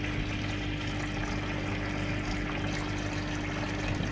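Water trickling and running steadily, as aquarium water flows out through a siphon hose, with a low steady hum underneath.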